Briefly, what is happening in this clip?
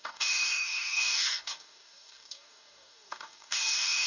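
Metal lathe turning a metal bar: a steady, high-pitched cutting whine with a hiss, heard in several stretches that start and stop abruptly, with near-quiet gaps between them.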